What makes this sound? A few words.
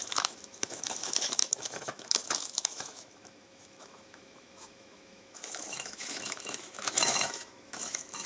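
plastic pouch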